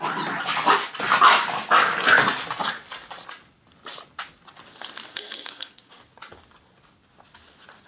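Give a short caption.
Two puppies, a blue heeler and a Pembroke Welsh Corgi, play-fighting.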